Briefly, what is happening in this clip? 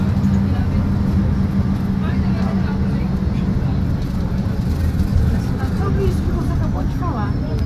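Steady low engine rumble and road noise heard from inside a bus moving in city traffic, with passengers' voices faintly in the background.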